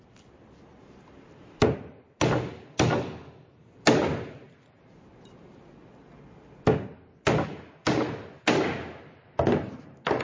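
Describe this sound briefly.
Hammer driving nails into wooden boards: sharp, ringing blows in short runs of a few strikes each, with pauses between the runs.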